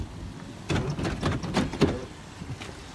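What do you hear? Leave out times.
A run of knocks and clunks as someone gets out of a parked car, among them a car door opening and shutting and the phone being handled.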